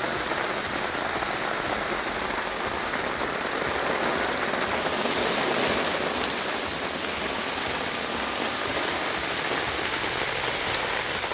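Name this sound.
rain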